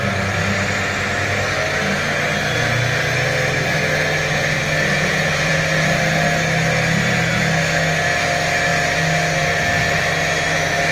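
Quadcopter motors with propellers running steadily at around half throttle: an even whirring hum whose low tones waver slightly.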